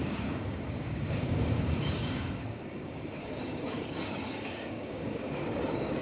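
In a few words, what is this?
freight train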